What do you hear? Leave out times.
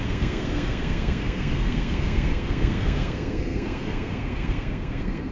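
Airflow of a tandem paraglider in flight buffeting the camera's microphone.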